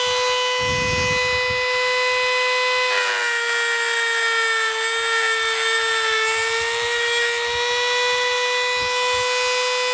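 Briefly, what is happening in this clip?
Rotary tool spinning an EZ Thread 60-degree diamond-coated burr against the damaged threads of a threaded plug, a steady high whine whose pitch dips slightly as the burr bites into the metal.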